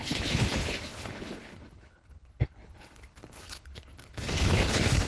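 Rustling and crinkling as jackfruit leaves and branches brush past, in two swells of about a second and a half each: one near the start and one near the end.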